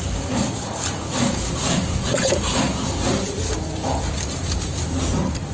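Hands rubbing a wet Lhasa Apso's fur around its head and face: soft, repeated rubbing strokes about twice a second, with one brief sharper sound about two seconds in.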